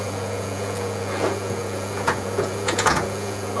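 Servis Quartz Plus washing machine running its distribute phase before the spin: the drum motor hums steadily as the drum turns the load, with a few short knocks partway through.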